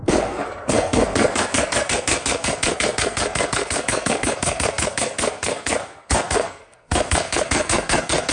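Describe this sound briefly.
AK-47 rifle in 7.62×39 mm firing long strings of rapid shots from a 100-round drum magazine.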